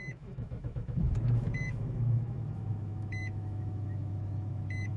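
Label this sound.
car engine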